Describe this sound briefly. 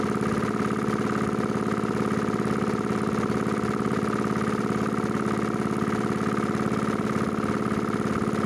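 Small single-cylinder diesel engine running steadily at a constant speed, driving a water pump while the pump is being primed with water.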